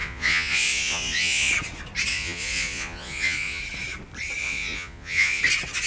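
Japanese macaques screaming: a series of loud, shrill, harsh bursts broken by short pauses.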